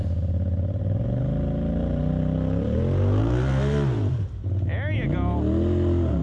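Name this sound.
UTV engine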